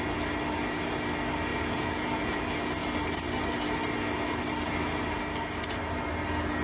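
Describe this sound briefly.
Hafco TM-26120G centre lathe running steadily while a centre drill in the tailstock drill chuck cuts a centre hole in the steel end of a hydraulic cylinder barrel.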